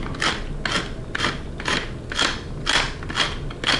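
Hand pepper mill being twisted, grinding black peppercorns: a rasping crunch with each twist, about two a second.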